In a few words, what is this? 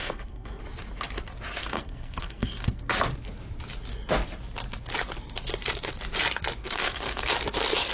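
card pack wrapper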